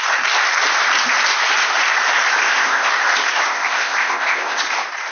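Audience applauding in a room, starting all at once and dying away near the end.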